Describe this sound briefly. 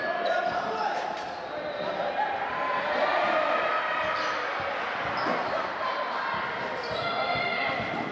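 A basketball bouncing on a gym floor during a game, with short knocks of play mixed into indistinct shouting from players and spectators, all echoing in a large hall.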